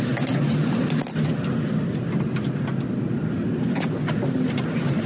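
Small metal plumbing fittings and a hand tool clinking and clicking as they are handled, with one sharp metallic clink about half a second in.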